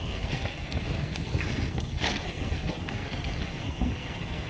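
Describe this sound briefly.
Mountain bike riding downhill on a dirt forest trail: steady wind buffeting the camera microphone over the rumble of the tyres on the ground, with a few sharp clacks as the bike rattles over bumps.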